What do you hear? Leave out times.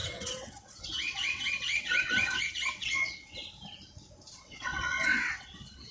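Small birds chirping and singing, with repeated runs of quick, high falling notes and shorter chirps through the whole stretch.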